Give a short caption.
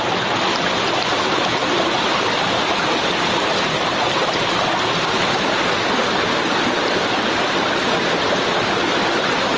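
Forest stream running: a steady, unbroken rush of flowing water.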